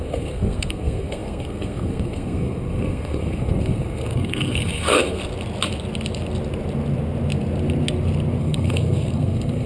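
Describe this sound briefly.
Bicycle riding along a paved trail.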